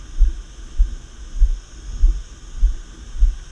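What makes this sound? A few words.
footsteps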